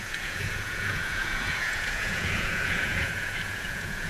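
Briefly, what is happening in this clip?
Bicycle riding over a dirt towpath: a continuous, uneven rumble of tyres and frame on the rough path with small rattles, and a steady high hiss of wind over the camera.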